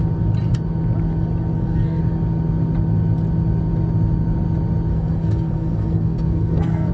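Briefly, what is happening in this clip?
Steady drone inside the cabin of a Lufthansa Airbus A340-300 taxiing slowly at idle power, with a constant low hum and a few faint clicks.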